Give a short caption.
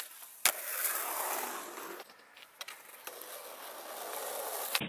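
Skateboard wheels rolling on asphalt, broken by several sharp clacks of the board's tail popping and the deck landing, as the skater pushes up to ollie over a row of decks and people.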